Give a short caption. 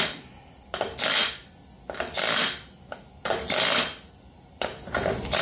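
Milwaukee Fuel cordless impact wrench hammering the rear axle nut of an ATV down tight in bursts.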